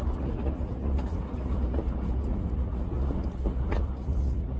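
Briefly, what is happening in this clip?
Vehicle engine hum and tyre and suspension noise heard from inside the cab while driving on a rutted dirt road, with scattered knocks and rattles from the bumps.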